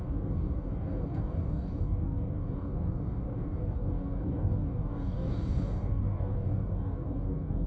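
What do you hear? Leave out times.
Steady low road rumble heard inside a car driving at freeway speed: tyre and engine noise.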